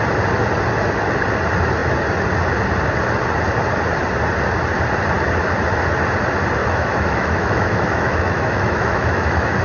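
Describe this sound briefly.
Fast river water rushing over a rock ledge and breaking around a person standing in the current in waders: a steady, unbroken rush.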